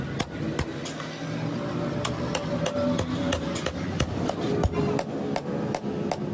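Hammer blows struck in a steady rhythm, about three a second. After the first five blows there is a pause of about a second and a half, then the hammering resumes and goes on.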